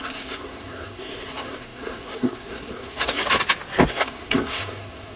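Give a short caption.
Metal parts being handled and a lever-action grease gun being worked on a wheel bearing housing: scattered light clicks and clinks.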